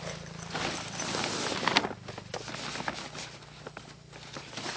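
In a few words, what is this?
motor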